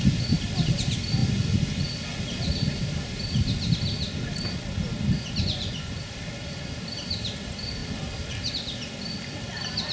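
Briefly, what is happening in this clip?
Steady insect chirping.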